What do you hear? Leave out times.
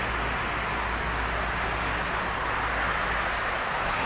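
Steady wash of city traffic noise that slowly swells and eases, with a low rumble underneath. A few faint, brief bird chirps come through it now and then.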